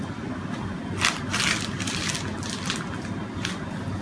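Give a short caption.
Piping bag crinkling in short crackly rustles, several times, as ganache is squeezed out onto macaron shells, over a steady low hum.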